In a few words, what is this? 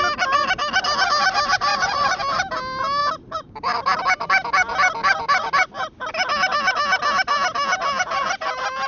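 goose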